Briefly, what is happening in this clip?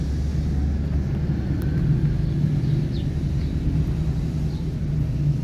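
Steady low mechanical rumble with a constant hum, like a running engine or motor.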